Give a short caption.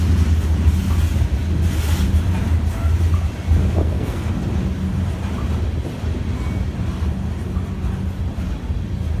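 Norfolk Southern freight train rolling past: a steady low rumble from the moving cars, broken by a few sharp clicks of wheels over rail joints.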